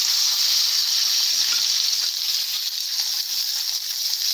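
Onion petals light-frying in hot oil in a kadhai: a loud, steady sizzle, with a spoon stirring them.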